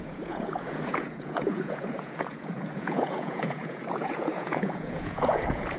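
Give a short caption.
Double-bladed kayak paddles dipping and splashing in seawater, stroke after stroke.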